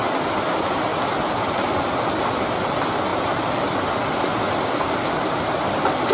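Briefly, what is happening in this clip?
Heavy rain falling in a steady, dense hiss.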